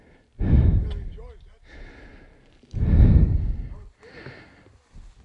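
A man breathing heavily close to the microphone: two loud, breathy exhalations about two and a half seconds apart, each fading off, then a softer one.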